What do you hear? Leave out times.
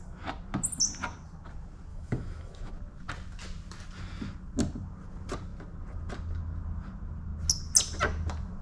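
A squeegee squeaking in short high bursts as it is worked over wet paint protection film, with scattered light clicks and taps between the strokes.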